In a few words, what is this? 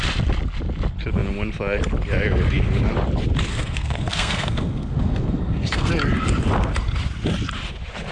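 wind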